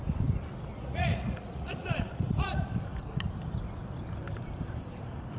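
A few short, distant calls with quickly bending pitch, about a half to two and a half seconds in, over a steady low rumble.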